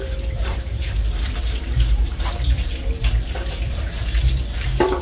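Tap water running into a stainless-steel sink as a lobster is rinsed and handled under it, with a couple of short knocks of shell against the sink and a low rumble underneath.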